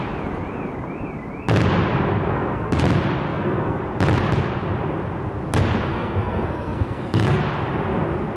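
Daylight fireworks shells bursting overhead, one sharp bang about every one and a half seconds, each trailing off in a rolling rumble.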